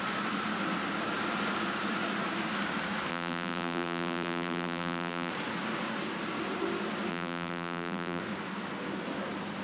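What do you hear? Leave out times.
00 gauge model trains running: the steady whir of small electric motors with the rumble and clatter of wheels on the track, a faint hum wavering in pitch throughout.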